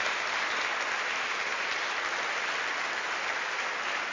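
An audience applauding steadily.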